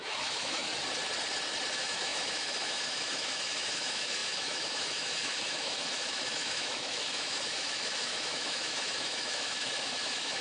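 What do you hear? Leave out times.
Bandsaw cutting through a thick block of wet solid wood, shaping the curved profile of a table leg.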